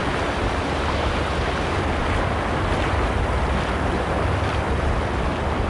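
Steady wind buffeting the microphone, a low rumbling rush that picks up just after the start.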